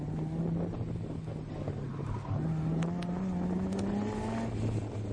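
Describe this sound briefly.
Honda S2000's four-cylinder engine heard from inside the open-top car at speed on a track. The engine note climbs in pitch under acceleration and drops off repeatedly on lifts and downshifts, over steady wind and road noise.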